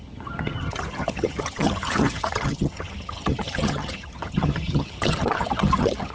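Kayak paddling: a double-bladed paddle dipping and splashing in choppy water at an irregular pace, with a sharp knock about one and a half seconds in.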